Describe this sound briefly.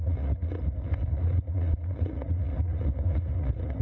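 Steady, loud low rumble of wind buffeting and ride vibration picked up by a seat-post-mounted GoPro Hero 2 on a moving bicycle.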